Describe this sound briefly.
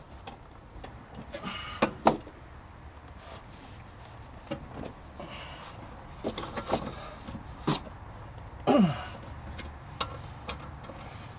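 Wrench and breaker bar working a stubborn front-suspension bolt: scattered metallic clicks and knocks of the tools.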